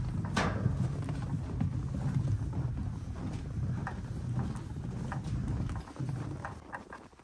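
Footsteps crunching on snow, first on a snow-covered steel footbridge and then on snowy ground. Under them is a low steady rumble that dies down about five and a half seconds in.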